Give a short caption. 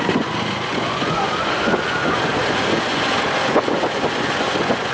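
Motorcycle engine running under way.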